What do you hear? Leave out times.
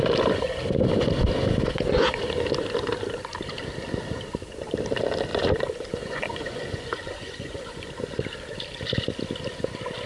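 Muffled water sounds heard through an action camera held underwater: irregular gurgling and rushing with many small knocks.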